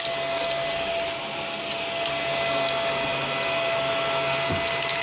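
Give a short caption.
Shark upright vacuum cleaner running over carpet: a steady motor whine with frequent crackling and crunching as grit and debris are sucked up through the brushroll.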